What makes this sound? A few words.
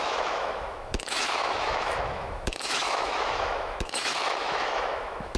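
pistol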